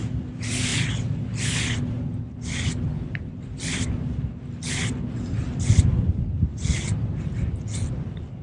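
Slow lure retrieve on a spinning reel: a rubbing swish about once a second as the handle is turned, with a faint low hum through the first half.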